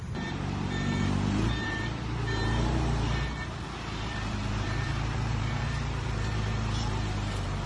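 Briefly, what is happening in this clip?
Diesel engines of earthmoving machines, a small bulldozer and mini dump trucks, running under load with a steady low engine note.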